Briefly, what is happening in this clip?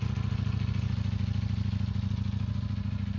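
Ducati Panigale V4's 1103 cc V4 engine idling steadily.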